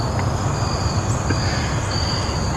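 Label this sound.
insects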